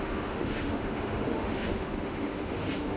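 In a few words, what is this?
turboprop aircraft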